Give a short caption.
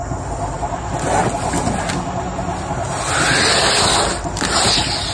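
Thin pool foam sheet rustling and scraping against concrete pool steps as it is bent and pressed into place.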